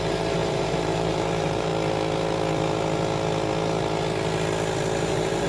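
Homemade outboard motor built from a two-stroke chainsaw engine, running steadily at a constant speed as it drives the boat.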